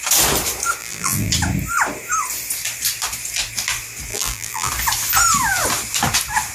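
A litter of 23-day-old puppies squeaking and whimpering as they scuffle in play, with short high yips and one longer whine falling in pitch a little past halfway, over soft scratching and rustling on the blanket. A low bump comes about a second in.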